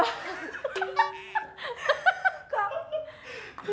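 Women laughing, with a woman's voice breaking into laughter and short exclamations.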